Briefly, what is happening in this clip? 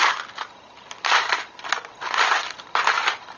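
Small scissors snipping through a plastic blister pack to open it, with the plastic crackling and crinkling in about five short bursts.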